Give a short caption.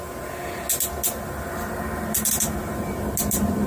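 Sharp plastic clicks, some in quick little clusters, from handling and twisting a plastic makeup applicator pen.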